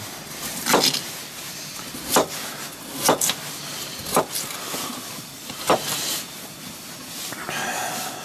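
Camp knife chopping peeled russet potatoes on a plastic cutting board: about six sharp, separate knocks, roughly a second apart, as the blade cuts through and strikes the board.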